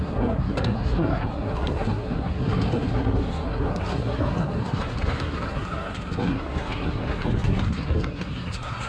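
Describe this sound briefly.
Wind buffeting a helmet-mounted GoPro's microphone at speed as a mountain bike races down a dirt dual slalom course, with tyre noise on loose dirt and knocks and rattles from the bike over the bumps.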